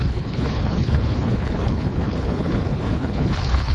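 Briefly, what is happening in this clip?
Vehicle driving along an unpaved dirt road: a steady low rumble with a crackly hiss of tyres rolling on the loose gravel surface.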